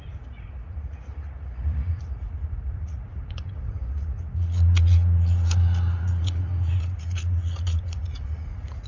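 Scandi-ground Mora knife blade shaving thin curls down a dry stick while a feather stick is carved, a series of short scraping strokes. A low rumble swells through the middle.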